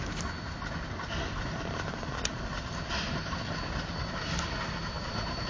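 Narrow-gauge steam locomotive rumbling steadily as it approaches slowly, with a sharp click about two seconds in.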